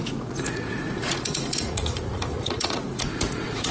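Light, irregular clicks and taps of hard plastic as blasters are pegged onto the arms of a plastic transforming robot action figure.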